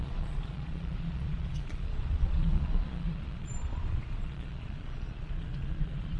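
City street traffic: a steady low rumble of passing vehicles, swelling louder for a second or two about two seconds in.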